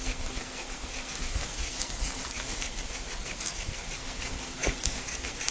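A budgie and a guinea pig nibbling lettuce leaves: faint, quick, irregular crisp ticks and crunches, with one sharper tap about five seconds in.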